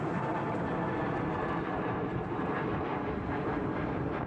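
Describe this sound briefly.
Swiss Airbus A220-300's Pratt & Whitney PW1500G geared turbofan engines at climb power as the airliner passes overhead after takeoff: a loud, steady jet noise with a thin whine that slowly falls in pitch.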